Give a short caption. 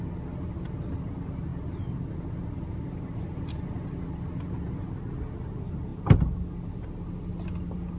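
Steady low hum of a Nissan Frontier pickup's engine running at idle.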